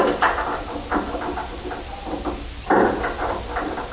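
Metal clanks and clicks as a wrench works on the bandsaw's lower blade guide under the table: two sharp knocks at the start and a louder one about three seconds in, each ringing briefly, with lighter clicks between.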